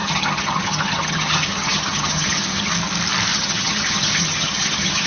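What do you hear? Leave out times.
An egg frying in hot oil in a nonstick pan, sizzling steadily with fine crackles as it is stirred and broken up with a silicone spatula. A steady low hum runs underneath.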